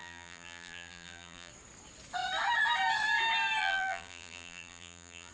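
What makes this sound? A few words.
rooster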